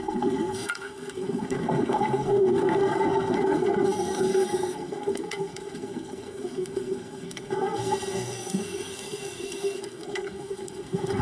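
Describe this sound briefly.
Underwater sound of scuba breathing.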